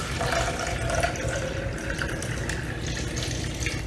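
Water poured from a paper cup into the clear plastic tube of a tornado toy, splashing and trickling as the tube fills, easing off near the end.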